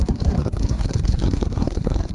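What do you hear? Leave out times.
Cordouan HM 1100 ultralight landing: the engine at low power and air rushing past the wing-mounted microphone on final approach.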